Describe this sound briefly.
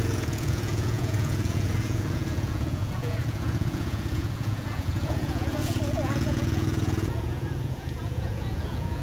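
Busy street-market ambience: overlapping chatter of vendors and shoppers over a steady low rumble of passing motorbikes.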